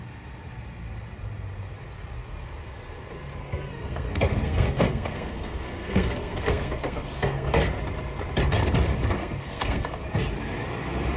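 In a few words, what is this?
garbage truck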